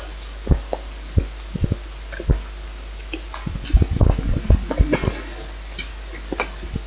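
Metal knife and fork tapping and scraping on a plate: scattered soft clicks, coming closer together about halfway through.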